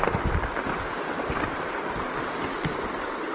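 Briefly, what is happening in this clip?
Shallow river running over a stony riffle: a steady rushing of water, with wind buffeting the microphone and a few faint knocks.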